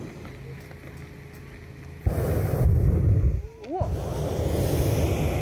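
Hot-air balloon propane burner firing: a sudden loud blast about two seconds in, a short break, then a second blast that cuts off near the end.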